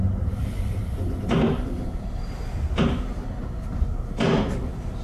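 Kintetsu Hinotori (80000 series) train's wheels knocking over rail joints and points as it moves off slowly, under a low running rumble. There are four knocks, coming a little closer together as the train gathers speed.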